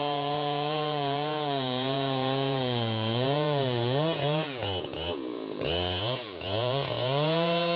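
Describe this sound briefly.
Husqvarna 3120XP two-stroke chainsaw cutting through a thick log, its engine held down under load in the cut.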